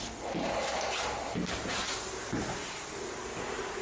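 Three dull thumps about a second apart, with rustling between them.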